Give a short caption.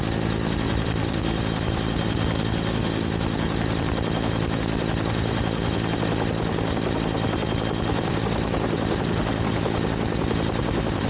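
Helicopter in flight, heard close from a camera mounted on its outside: steady engine and main rotor noise with no change in pitch or level.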